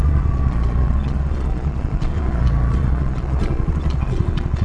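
Honda CB125R's single-cylinder engine running under way, a steady low exhaust note made of rapid even pulses.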